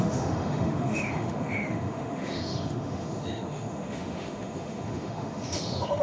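Outdoor background noise with scattered short bird chirps, and a louder, rapidly pulsing call lasting about a second near the end.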